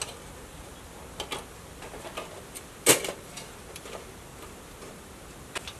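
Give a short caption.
A few scattered metal clicks and knocks as the panels of a folding wood stove are fitted together.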